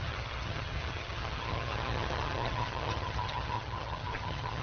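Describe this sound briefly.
Rain falling steadily on a tarp shelter.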